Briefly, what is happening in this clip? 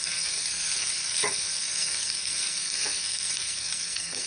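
Minced chicken and chopped onion frying in oil in a nonstick pan: a steady sizzle with scattered taps and scrapes of a spatula stirring.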